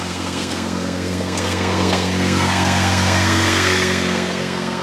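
A small motorcycle passes close by on a wet road. Its engine and tyre hiss swell to a peak about three seconds in, then fade as it rides away. Underneath, a steady low engine hum carries on throughout.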